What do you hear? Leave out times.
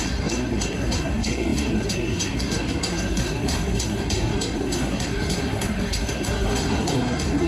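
Freight train's covered hopper cars rolling past at a crossing: a steady heavy rumble with rapid wheel clatter on the rails.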